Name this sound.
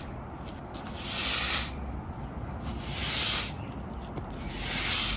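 broom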